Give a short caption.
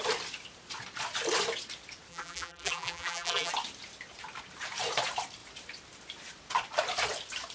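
Face being rinsed over a bathroom sink after a wet shave, water splashed up onto the face to wash off the leftover lather.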